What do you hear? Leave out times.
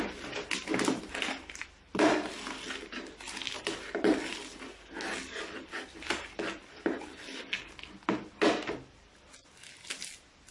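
Crunchy foam-bead slime being kneaded and squeezed by hand: irregular crackling and crinkling as the beads are crushed and the slime stretches.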